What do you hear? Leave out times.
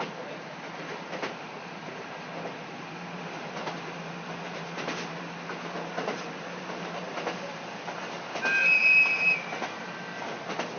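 KiHa 54 diesel railcar running at speed, heard from the seat directly above its engine with the window slightly open: a steady engine drone under the clickety-clack of the wheels over rail joints.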